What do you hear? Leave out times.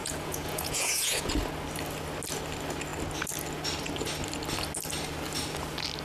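Close-miked mouth sounds of a person eating khichdi and fried pakoras by hand.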